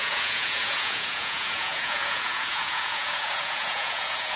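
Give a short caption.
Steady rush of a large waterfall, heard from close up on the walkway behind the falling water.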